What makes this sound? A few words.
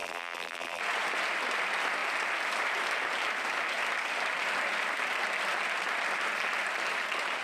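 applause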